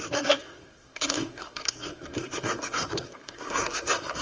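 Hand file scraping back and forth across a steel transmission main shaft in repeated strokes, with a short pause about a second in. It is filing down a raised, smeared lip on the shaft so the stuck gear can slide off.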